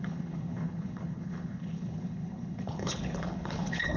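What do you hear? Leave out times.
Table tennis ball being hit back and forth in a rally.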